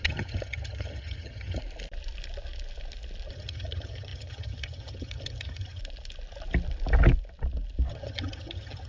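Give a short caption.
Underwater sound on a coral reef picked up by a submerged camera: a steady wash of water with many faint scattered clicks.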